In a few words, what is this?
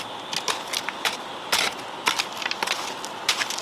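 hoe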